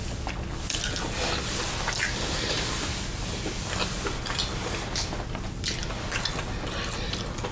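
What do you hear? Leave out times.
Close-miked chewing of a mouthful of shrimp Alfredo pasta, with many soft wet mouth clicks and smacks.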